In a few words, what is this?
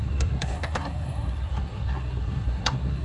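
hand tool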